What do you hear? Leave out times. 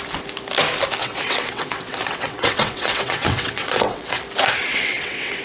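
A chef's knife cutting and shredding a head of green cabbage on a plastic cutting board.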